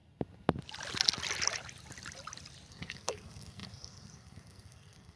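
A few sharp knocks, then a burst of water splashing about half a second in, fading to faint lapping: a fish hooked on a plastic-bottle float line thrashing and tugging at the surface.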